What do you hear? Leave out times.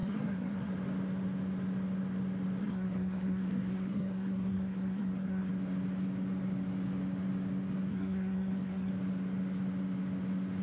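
John Deere self-propelled forage harvester chopping maize for silage, its engine and cutterhead running under load in a loud, steady hum that does not change.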